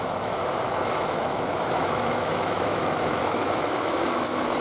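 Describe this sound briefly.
1976 John Deere 450-C crawler bulldozer's diesel engine running steadily as the machine works, pushing rock and earth along the road. The sound shifts abruptly in level and tone several times.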